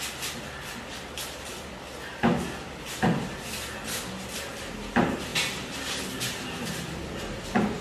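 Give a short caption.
Wooden spoon stirring stiff cookie dough in a glass mixing bowl: soft scraping strokes.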